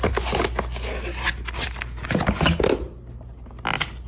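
Paper and thin cardboard rustling and scraping as a white card gift box is opened and handled: a dense flurry of crinkles and scrapes for about three seconds, then two brief rustles near the end.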